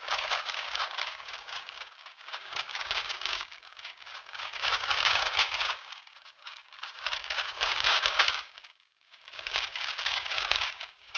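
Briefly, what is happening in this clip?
Wooden rolling pin pressed over pastry dough between sheets of baking paper.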